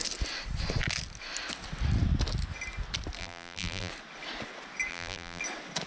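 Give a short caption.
Footsteps in snow on a trail, irregular and crunching, with rustle from a handheld camera and several low thumps on the microphone.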